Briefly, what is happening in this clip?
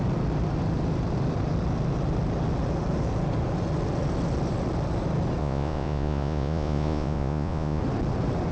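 Motorbike riding noise in dense scooter traffic: a steady low rumble of engines and road noise that does not let up.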